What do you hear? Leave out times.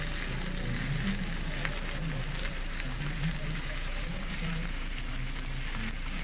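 Meat and sweet potato pieces frying in oil in a grill pan over a gas burner: a steady sizzle with fine crackles throughout.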